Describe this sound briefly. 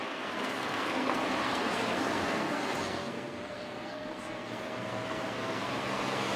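Road traffic: a steady wash of cars and motorcycles.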